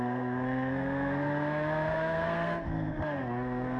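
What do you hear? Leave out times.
Car engine pulling hard up a winding hill.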